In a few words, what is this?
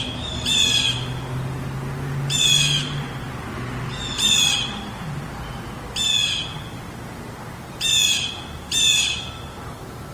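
bird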